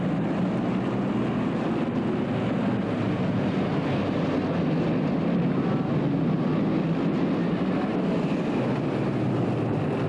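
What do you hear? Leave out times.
A pack of stock race cars running at speed around a short oval track, their engines making a loud, continuous drone that swells and fades in pitch as the cars come past and move away.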